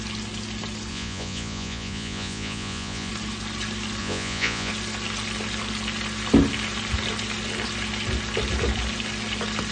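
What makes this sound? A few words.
frying food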